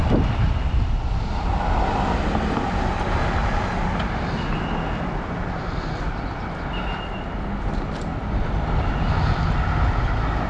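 Wind buffeting the microphone of a camera on a moving bicycle: a steady low rumble, with tyre and road noise and faint traffic.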